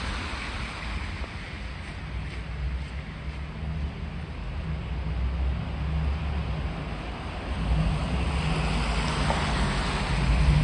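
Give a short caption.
City street noise.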